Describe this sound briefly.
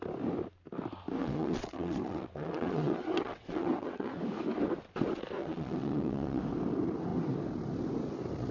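Wind buffeting the camera microphone and a snowboard scraping over snow during a descent.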